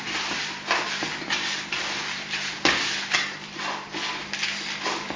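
Hands mixing damp seed starter mix (peat moss, perlite and vermiculite) in a plastic bucket: repeated rustling, scraping strokes, about two a second, as the water is worked into the soil.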